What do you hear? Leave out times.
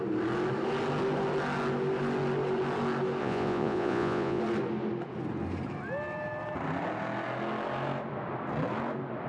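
Monster truck engine revving hard, its pitch swinging up and down.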